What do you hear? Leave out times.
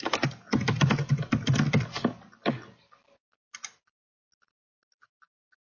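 Typing on a computer keyboard.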